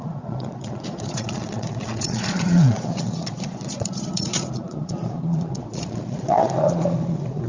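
A dog's metal collar tag jingling and clinking in short, irregular clicks as the dog moves about on its leash, over a low steady hum.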